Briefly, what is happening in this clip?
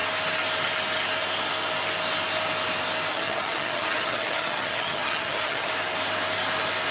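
Vax Air Steerable Max Pet upright vacuum running steadily through its hose, sucking dust off a stick vacuum's filter and shroud, with a steady whine over the rush of air.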